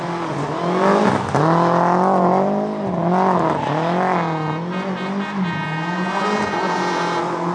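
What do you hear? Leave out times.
Toyota Celica GT-4 ST165 Group A rally car's turbocharged four-cylinder engine revving hard and dropping off again and again as it accelerates, shifts and lifts through tight corners, with tyres squealing at times.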